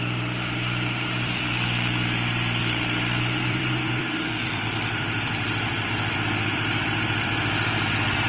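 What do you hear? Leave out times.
Diesel tractor engines working hard under load.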